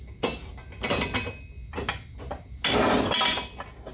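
Steel bolts and plates of a smoker door band roller clinking and knocking as bolts are fitted and started by hand, with a louder metal clank about three seconds in.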